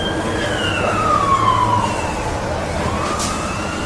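An emergency vehicle siren wailing, its pitch falling slowly over the first two seconds and rising again from about three seconds in.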